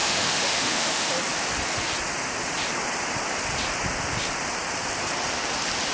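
Torrential downpour: very heavy rain falling steadily as a dense, even hiss.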